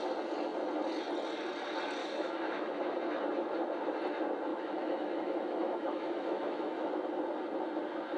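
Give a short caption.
Steam trains running side by side at speed: a Victorian Railways R class steam locomotive and its carriages on the next track, heard from the moving train alongside, giving steady continuous train noise. It is played back from old videotape and refilmed off a TV, so it has no deep bass.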